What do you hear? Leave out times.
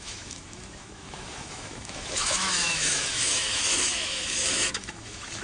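Fishing tackle handled in a boat: scattered clicks and knocks.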